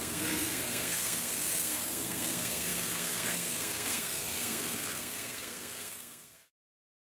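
Noodles and vegetables sizzling as they are stir-fried and tossed with a silicone spatula in a hot Lodge cast iron wok; the sizzle fades out about five and a half seconds in.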